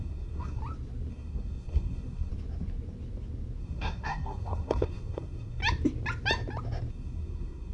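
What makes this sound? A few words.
dog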